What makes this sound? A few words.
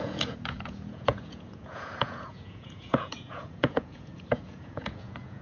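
chopsticks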